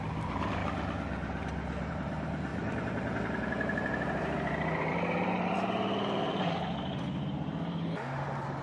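Mercedes-AMG E63 S with a 5.5-litre twin-turbo V8 and straight-pipe exhaust, accelerating away hard. The engine note rises along with a climbing turbo whistle, then drops at a gear change about six and a half seconds in.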